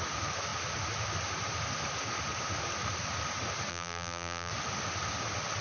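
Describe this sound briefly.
Steady rushing of water from a small weir and rocky stream, with a faint steady high tone running through it.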